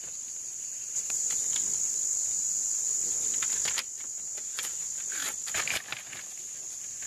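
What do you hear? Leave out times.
Insects droning steadily at one high pitch.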